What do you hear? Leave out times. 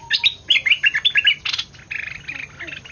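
Caged songbird singing energetically.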